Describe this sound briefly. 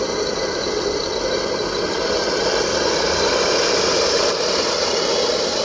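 Heng Long Leopard 2A6 radio-controlled model tank with metal upgrades driving over gravel.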